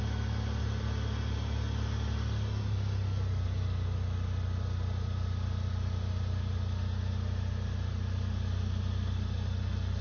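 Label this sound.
UTV engine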